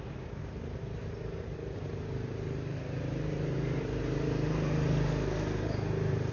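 A motor vehicle engine running with a steady low hum, slowly growing louder.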